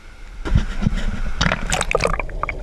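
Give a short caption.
Rushing water of a fast river rapid.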